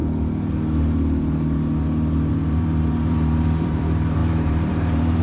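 Fishing boat's engine running steadily at one even pitch, with a steady hiss over it.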